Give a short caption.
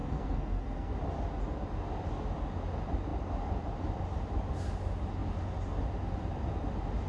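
Kawasaki-built light rail train running along the track.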